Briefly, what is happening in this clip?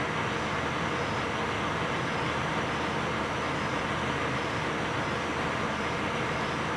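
Steady rumble of a fire engine's diesel engine running, unchanging throughout.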